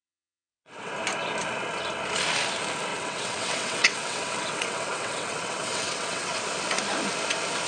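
Pork chops sizzling on a hot grill grate: a steady hiss that starts about a second in, with a few sharp clicks of metal tongs, the clearest about four seconds in.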